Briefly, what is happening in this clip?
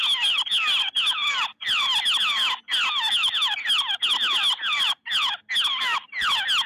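Recorded babbler chatter played through a small portable speaker: a dense, continuous run of quick notes that slide down in pitch, overlapping one another. It is the lure call used to draw babblers to a trap.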